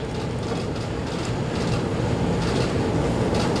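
Press photographers' camera shutters clicking in short bursts, several times, over a steady hiss of room noise.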